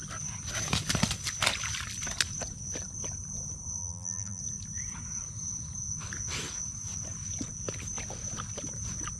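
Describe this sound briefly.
A puppy splashing and pawing in a shallow muddy puddle, in bouts of splashing with quieter stretches in between.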